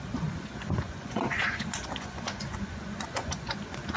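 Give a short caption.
A wooden spatula stirring thick tomato dal in a steel pan, with soft scraping and scattered light clicks against the pan.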